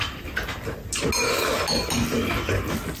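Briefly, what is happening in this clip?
Metal spoons clinking and scraping against bowls and a frying pan during a meal, in irregular short clicks, with mouth sounds of chewing.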